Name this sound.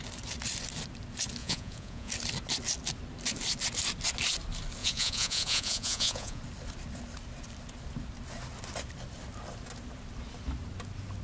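fish scaling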